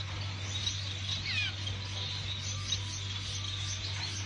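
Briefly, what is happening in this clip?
Caged finches chirping in a breeding room, many small high calls overlapping.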